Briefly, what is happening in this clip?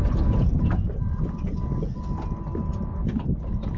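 Strong wind buffeting the microphone, with scattered small clicks and knocks and a faint thin tone that comes and goes.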